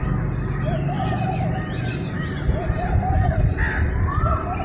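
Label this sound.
crow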